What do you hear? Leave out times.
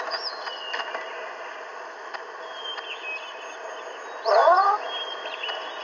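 Nature ambience from the app's soundtrack.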